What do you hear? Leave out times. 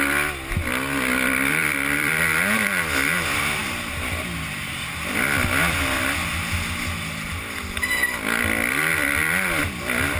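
Motocross bike engine heard from the rider's helmet, revving hard and backing off again and again as the throttle is opened and closed through the track's straights and turns, its pitch rising and falling.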